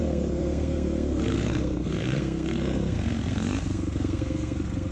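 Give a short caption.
Dirt bike engine revving on a steep hill climb, its pitch rising and falling as the throttle is worked.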